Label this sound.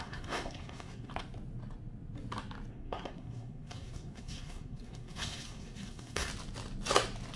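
plastic wrapper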